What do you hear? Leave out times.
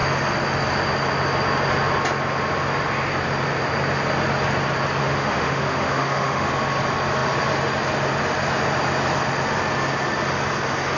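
Heavy diesel semi-truck engine running with a steady, unchanging low drone, with road and traffic noise.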